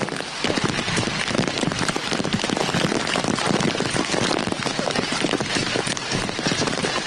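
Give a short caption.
Heavy rain falling steadily, a continuous rushing noise with no letup.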